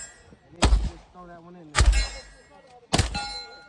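Three gunshots about a second apart on a firing range, each sharp crack followed by a decaying tail. A clear metallic ring hangs on after the last shot.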